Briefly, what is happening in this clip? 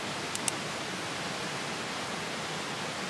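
Steady rushing of a stream running over rocks.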